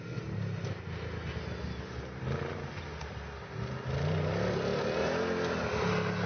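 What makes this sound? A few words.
SUV engine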